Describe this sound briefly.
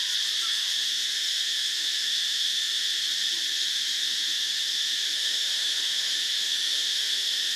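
Insect chorus: a steady, unbroken high-pitched buzzing drone that holds the same level throughout.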